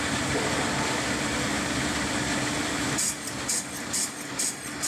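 Belt-driven brass-cutting machine running with a steady hum. About three seconds in the hum drops away, and short, sharp high-pitched sounds repeat about twice a second.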